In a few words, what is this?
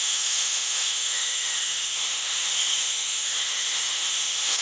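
aerosol spray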